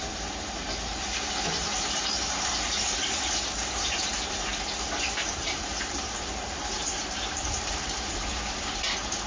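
Floured banga mary fish frying in hot oil in a pan, a steady sizzling hiss with small crackles. A couple of sharp clicks near the end.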